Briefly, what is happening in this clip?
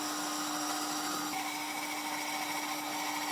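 Bandsaw cutting a thick wooden plank along a curved line, with an even sawing hiss and a steady hum underneath.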